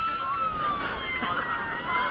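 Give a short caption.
Wailing siren of a model boat.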